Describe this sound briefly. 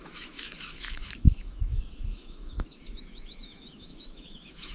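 Small songbirds chirping and twittering in quick short notes, with two brief rustling noises and a single sharp knock.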